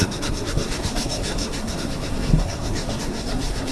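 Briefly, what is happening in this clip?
Large paper blending stump rubbed back and forth in quick strokes over pencil shading on drawing paper.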